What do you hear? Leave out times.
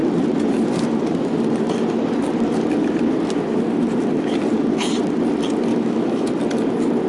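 Occasional light metallic clicks and clinks of a bicycle crank, chain ring and its small mounting bolts being handled and fitted, over a steady background hiss.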